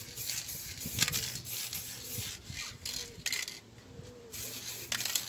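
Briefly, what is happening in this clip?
Aerosol spray paint can hissing in repeated short bursts, the can nearly empty.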